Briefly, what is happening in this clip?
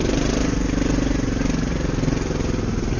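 Trials motorcycle engine running at low speed, its revs rising and falling as the bike is ridden.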